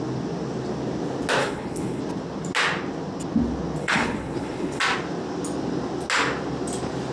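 Eight sharp clicks about a second apart, from toothpicks being flicked off the finger and striking a polystyrene foam sheet.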